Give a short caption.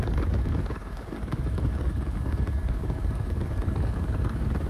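Helicopter in flight: the steady rumble of its rotor and engine.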